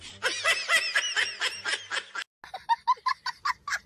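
Hearty laughter in quick repeated bursts, a young child's in the latter part, with a brief break about two and a half seconds in.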